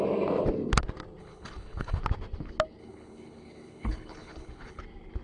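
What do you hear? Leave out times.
Radio-controlled car driving over rough park ground, its motor running with a steady drone under the crunch and rattle of the tyres and chassis.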